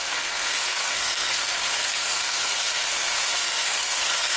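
Browned sausage and ground beef sizzling steadily in a stainless steel pot, a fine crackle with small pops, and one light knock near the end.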